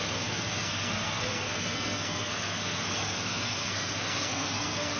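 Steady hiss of workshop background noise with a faint low hum under it, unchanging throughout.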